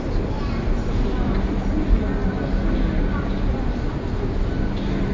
Longshan Temple Station, Taipei city - in the MRT station
Taipei City, Taiwan